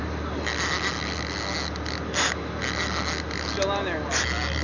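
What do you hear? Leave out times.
A fishing boat's engine running steadily as a low hum.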